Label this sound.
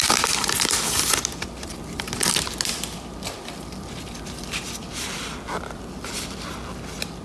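pack wrapper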